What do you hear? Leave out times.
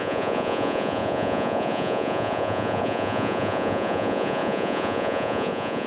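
A BNSF freight locomotive's air horn blows the long-long-short-long grade-crossing signal as the train approaches.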